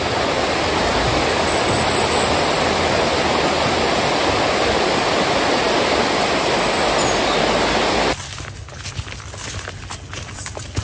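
A stream rushing over rocks, a steady hiss of flowing water. About eight and a half seconds in it cuts off suddenly, giving way to much quieter open-air sound with scattered light rustles and footsteps on grass.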